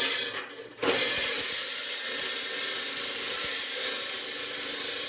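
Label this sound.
concrete saw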